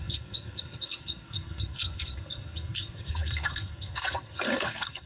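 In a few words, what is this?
bird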